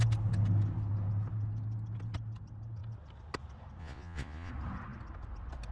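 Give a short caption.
Screwdriver work on a Honda Civic's plastic lower dash trim: scattered small clicks and taps of the tool and screws against the plastic panel.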